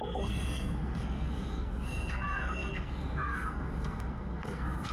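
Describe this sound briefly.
Crows cawing repeatedly over a steady low rumble.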